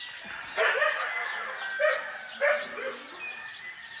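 A dog barking a few times, starting about a second in, with two barks close together near the middle, over faint bird chirping.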